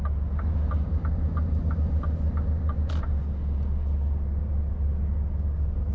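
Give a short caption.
Steady low drone of the Scania S770 V8 truck's engine and tyres heard inside the cab at motorway speed.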